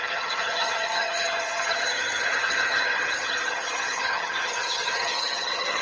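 A handheld power tool grinding steadily against the floor, a continuous rasping noise with a steady whine through it.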